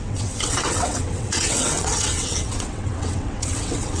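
Metal ladle stirring watery gravy in a metal pot, with one sharp clink of the ladle against the pot about one and a half seconds in.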